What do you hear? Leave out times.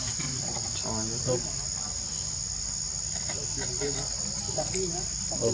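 Steady high-pitched drone of insects, with short faint voice-like calls now and then.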